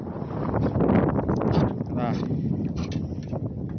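Short exclamations from people's voices over wind buffeting the microphone, with a few sharp clicks a little after three seconds in.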